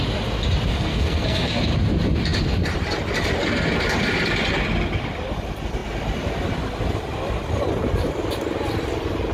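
A vehicle passing with a rattling clatter, growing louder to a peak about halfway through and then fading.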